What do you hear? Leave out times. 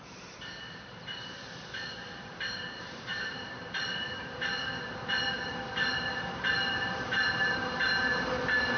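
A freight train approaching and passing.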